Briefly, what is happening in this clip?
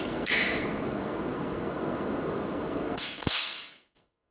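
Sharp cracks of tiny samples (under 0.1 g) of wet silver fulminate detonating as they are touched with a long-handled tool, each echoing off the hard room.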